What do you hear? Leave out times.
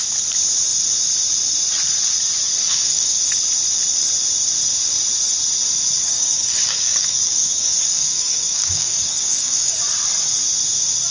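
Forest insects keep up a steady, high-pitched drone. A few faint knocks come through.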